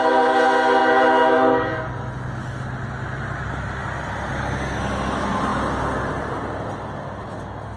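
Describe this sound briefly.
Diesel freight locomotive's air horn sounding three blasts: a long one, a short one.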